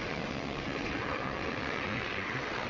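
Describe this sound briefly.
Aircraft engines running.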